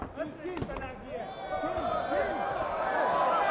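Boxing crowd yelling, then cheering that swells into a steady roar from about halfway through. A few sharp smacks of gloved punches land about half a second in.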